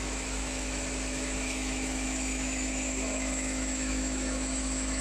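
Vibratory bowl feeder of a nylon cable-tie strapping machine running, a steady hum with a constant high hiss.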